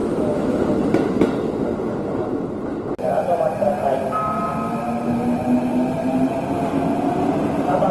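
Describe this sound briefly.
Keikyu New 1000 series electric trains moving through the station throat. First a four-car set rolls slowly with a steady motor hum and rapid wheel clicks over the rail joints and points.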